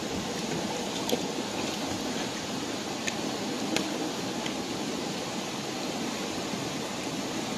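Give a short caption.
Steady rushing of a shallow rocky stream.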